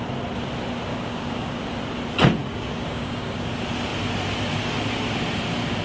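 Steady outdoor ambience: a constant hiss with a low, even hum, like building ventilation or distant traffic, broken by a single sharp click about two seconds in.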